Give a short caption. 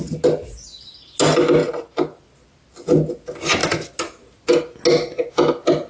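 A ratcheting wrench clicking in several short runs as it tightens the jam nut on the ATV's drive-chain adjuster rod, locking in the chain slack.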